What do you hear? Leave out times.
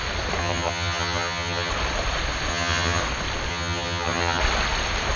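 Small waves washing gently along the shallow shore of a sandbar.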